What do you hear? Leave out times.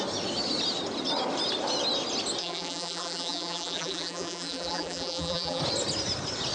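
Many small birds chirping continuously in the trees: a dense chatter of short, high calls.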